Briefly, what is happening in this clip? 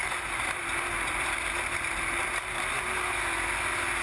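Off-road race vehicle's engine running under way, heard from an onboard camera, under a dense rushing rumble of wind and drivetrain noise.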